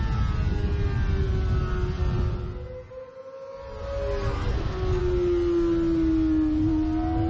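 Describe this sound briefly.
Kawasaki Ninja ZX-25R's 250cc inline-four engine running at very high revs on track, its pitch climbing and falling again and again as the bike accelerates and slows through the gears.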